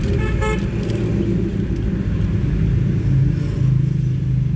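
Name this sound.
vehicle horn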